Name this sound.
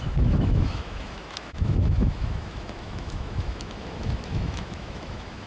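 wind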